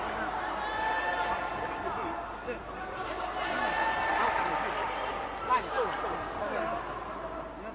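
Several voices talking indistinctly over one another, with general arena chatter.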